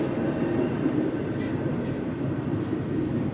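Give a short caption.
Double-stack intermodal freight train rolling past: a steady rumble of steel wheels on the rails.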